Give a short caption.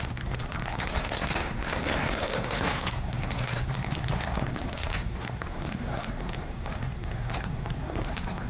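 Paper headrest cover of a chiropractic table crinkling and rustling under the head as hands work the neck, in many small crackles.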